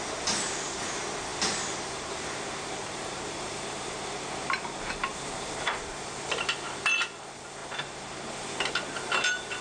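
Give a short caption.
Steady hiss and low hum at a steam locomotive.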